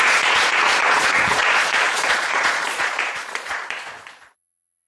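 Audience applauding, dense hand claps that fade away to silence about four and a half seconds in.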